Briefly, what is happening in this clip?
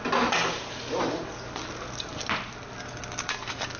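A pan of red birria fat sizzling steadily, with several sharp metal clinks as tongs set fried tacos into stainless taco holders on a sheet tray.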